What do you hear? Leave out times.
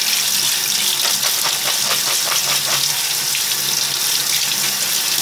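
Kitchen faucet running into a stainless steel sink, water splashing through a plastic colander of canned beans as a hand turns them to rinse them until the water runs clear.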